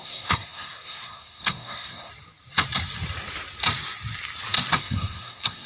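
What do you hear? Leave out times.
Bundles of rice stalks struck by hand against a wooden threshing frame to knock the grain off.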